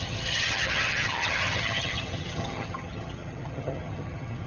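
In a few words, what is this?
pouring liquid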